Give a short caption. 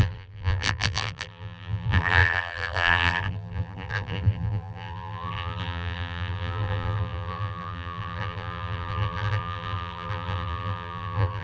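Chasecam scraping and knocking through grass as it is jerked off the ground at a paraglider launch.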